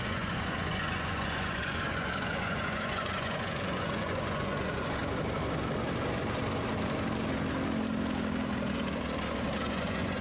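Two KAI diesel locomotives coupled together, passing close by at the head of a passenger train, engines running loud and steady.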